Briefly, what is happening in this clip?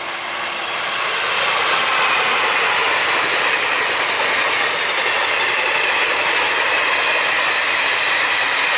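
Indian Railways express passenger train, a WAP-4 electric locomotive and its rake of coaches, rolling past close by.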